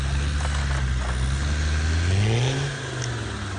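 Motor of a radio-controlled Bruder Land Rover Defender pickup running steadily as the model drives through stream water, its pitch rising and then falling about two seconds in.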